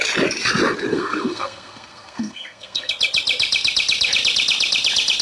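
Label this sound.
bird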